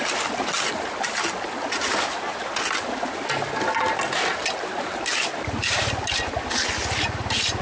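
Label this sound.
wood scraping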